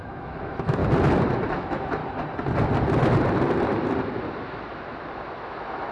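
Fireworks shells bursting, booming with dense crackling, in two loud swells about one and three seconds in, then easing into a steadier, lower rumble.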